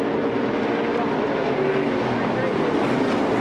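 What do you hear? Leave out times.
A pack of Stadium Super Trucks' V8 engines running at race speed. Several engine notes overlap and shift in pitch as the trucks accelerate and pass.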